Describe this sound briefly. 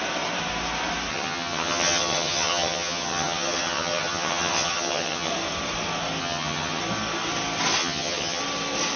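Dyson V11 cordless stick vacuum running steadily with its motorised floor head driven across carpet, with a few brief knocks along the way.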